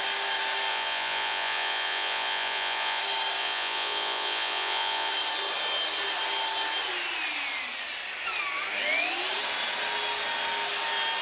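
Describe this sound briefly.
Festool electric machine polisher running on car paint: a steady whine with a hiss.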